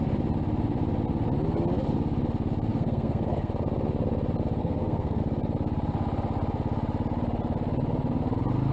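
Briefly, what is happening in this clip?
Motorcycle engine noise running steadily.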